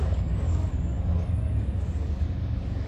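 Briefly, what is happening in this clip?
Axial SCX10 II 1/10-scale RC crawler driven over rocky ground: a few faint knocks over a low, wavering rumble.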